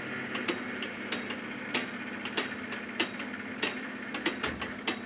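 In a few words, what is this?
crossing bell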